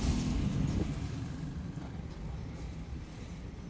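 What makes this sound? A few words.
traffic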